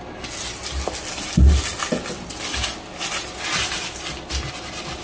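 Plastic-gloved hands rubbing oil into a cypress-wood bread board, making faint swishing and rustling sounds with a few soft knocks. A single dull thump comes about a second in.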